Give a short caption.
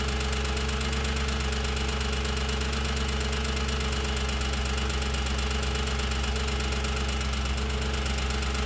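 Audi B7 S4's 4.2-litre V8 idling steadily with a loud, rapid ticking from the valve train. The tick seems to come from the rear of cylinder bank 1, loudest near the cam adjusters and cylinder 4 valve train.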